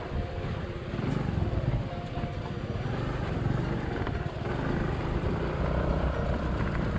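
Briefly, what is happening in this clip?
Honda Activa scooter's single-cylinder four-stroke engine running steadily while riding over a bumpy dirt road, with wind rumbling on the microphone.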